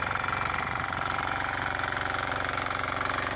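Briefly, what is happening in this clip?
Shrachi 6D3 6 HP diesel power weeder engine running steadily while the machine tills between crop rows.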